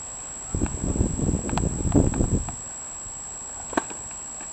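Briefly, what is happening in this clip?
Tennis rally.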